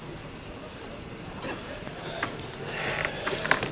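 A steady low hum with hiss, broken by a few faint clicks and a brief faint murmur of voices about three seconds in.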